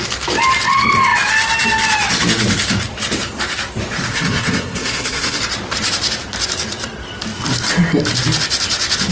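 A hand rubbing and smearing paint across paper in repeated scratchy strokes. A brief high-pitched call comes about a second in.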